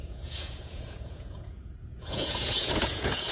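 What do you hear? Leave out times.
Gen7 Pro electric RC truck, modded as a mud truck, driving through grass: a geared drivetrain whirring with tyres scraping through the grass.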